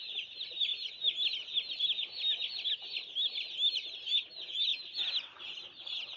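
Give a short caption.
A large flock of day-old chicks peeping without a break: a dense chorus of many short, high cheeps overlapping.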